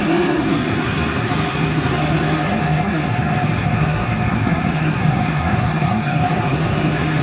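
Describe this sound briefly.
ACE/TLD 55-ton aircraft ground air-conditioning unit running: its Deutz diesel engine drives a Frick screw compressor at a steady speed, with a constant whine over the engine's hum.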